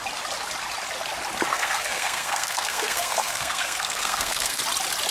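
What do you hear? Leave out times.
Shallow, clear mountain stream trickling over gravel and stones, a steady babble, with a few short sharper sounds now and then.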